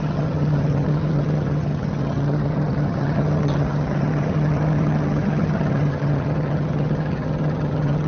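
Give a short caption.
Scottish Aviation Twin Pioneer's two Alvis Leonides radial piston engines and propellers droning steadily in cruise, heard from inside the cabin.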